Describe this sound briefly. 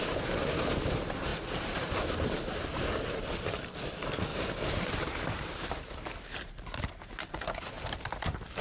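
Plastic trash bags rustling and crinkling as they are grabbed and pulled about, with irregular crackles and knocks throughout.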